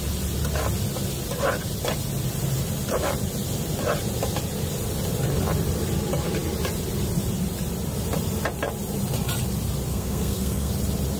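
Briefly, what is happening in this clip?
Chopped vegetables frying in a steel pan with a steady sizzling hiss.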